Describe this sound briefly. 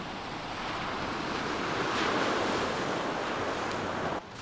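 Surf breaking and washing on a shingle beach, with wind on the microphone.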